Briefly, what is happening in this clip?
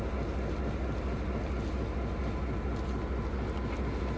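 Diesel locomotive engine idling close by, a loud steady low rumble.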